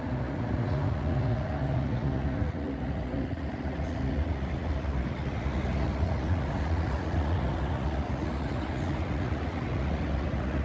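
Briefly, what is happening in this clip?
Road noise heard from inside a moving car on a freeway: a steady low rumble of engine, tyres and passing traffic.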